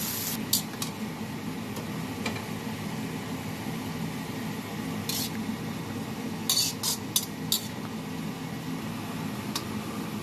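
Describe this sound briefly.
Stir-frying vegetables in a wok with a metal spatula.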